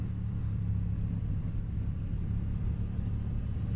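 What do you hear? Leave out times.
Yamaha motorcycle engine heard from the rider's seat while riding a winding road, its pitch rising and falling with the throttle over steady wind noise.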